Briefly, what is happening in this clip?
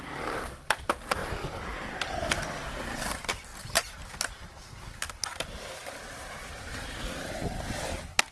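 Skateboard wheels rolling over concrete with a continuous rumble, broken many times by sharp clacks and knocks of boards striking the ground and ledges.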